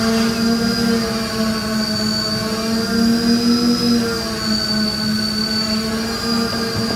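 Six brushless motors (Avroto 770kv) spinning 11x5 propellers on a 900mm hexacopter hovering overhead: a steady buzzing hum with a high whine above it, the pitch wavering slightly as the motors hold the craft in the air.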